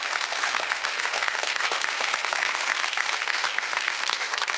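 Large indoor audience applauding steadily, dense clapping throughout.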